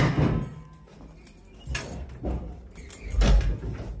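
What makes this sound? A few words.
wardrobe door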